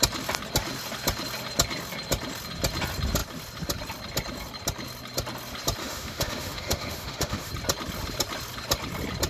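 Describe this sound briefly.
Champion 6 hp stationary oil engine running steadily.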